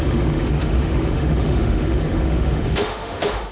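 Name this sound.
revolver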